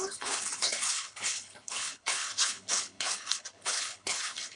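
Plastic spoon stirring broken Marie biscuits in a stainless steel mixing bowl: a quick run of scrapes against the bowl mixed with the crunch of the biscuit pieces, several strokes a second.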